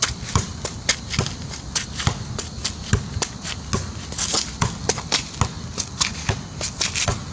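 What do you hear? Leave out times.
Football juggled with the outside of the left foot.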